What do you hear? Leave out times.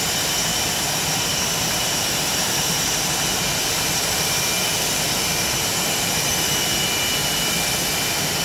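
Blue Angels F/A-18 Hornet jets running their twin General Electric F404 turbofan engines as they taxi.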